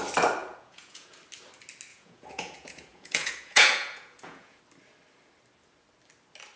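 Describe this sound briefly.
Plywood Kant Twist clamp creaking and cracking under heavy load as its threaded wooden dowel is forced round with vise grips.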